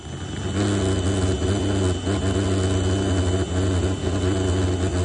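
Homemade propane-fuelled pulsejet, built from a Coleman propane cylinder, running with a loud, steady low buzz that builds up over the first second. An electric blower is held to its intake.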